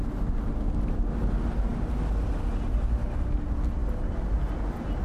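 Steady low rumble of city traffic, with a faint engine hum and wind on the microphone.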